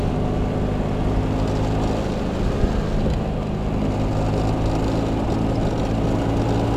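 Vespa PS 150's two-stroke single-cylinder engine running at a steady cruising speed while riding, with wind rush over the microphone.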